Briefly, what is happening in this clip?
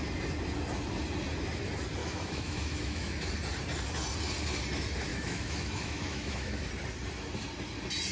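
Freight cars of a mixed train (covered hoppers, tank cars and boxcars) rolling steadily past, their steel wheels on the rails making a deep continuous rumble.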